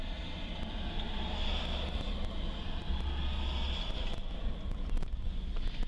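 Strong gusty wind heard from inside a parked car: a loud low rumble and rushing noise that swells with the gusts.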